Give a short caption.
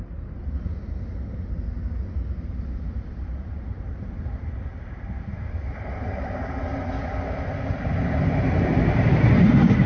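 CAF Urbos tram approaching and running past on ballasted track.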